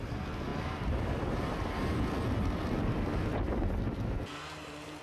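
Wind buffeting the microphone and the rush of an inflatable raft towed at speed over snow by a snowmobile. About four seconds in it gives way suddenly to a quieter, steady snowmobile engine hum.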